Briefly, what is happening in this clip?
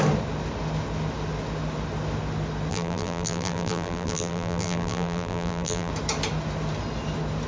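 Scattered metal clicks and taps of an open-ended wrench and caster bolts as swivel casters are tightened onto a steel tool-cart base.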